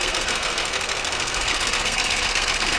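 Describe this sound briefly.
1999 Chevy Malibu's 3100 V6 idling with a fast, steady internal ticking knock while single cylinders are dropped in turn. The knock stays just as loud with each cylinder dropped, which the owner takes as pointing to the top end rather than rod knock.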